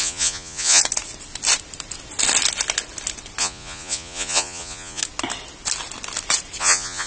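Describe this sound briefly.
Hands crinkling and tearing open the plastic and foil wrappers of lollipops, in bursts of crackling with quieter spells between.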